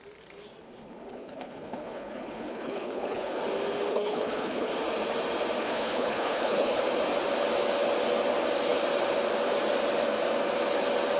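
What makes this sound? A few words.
exhaust fan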